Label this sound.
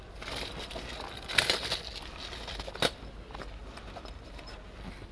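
undergrowth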